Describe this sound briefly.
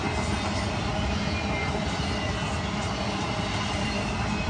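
Intermodal freight cars, double-stack well cars and flatcars with container trailers, rolling past close by: a steady, loud rumble and clatter of steel wheels on rail.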